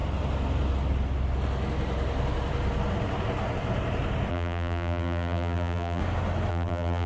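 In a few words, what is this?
road roller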